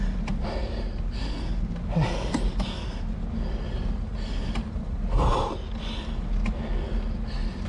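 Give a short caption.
A cyclist breathing hard in rapid, heavy breaths from the effort of a steep climb.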